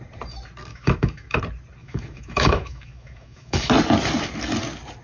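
Handling sounds of a Ravin R18 crossbow and its bolt quiver: several hard clicks and knocks, the loudest about two and a half seconds in, then about a second of rustling and scraping near the end.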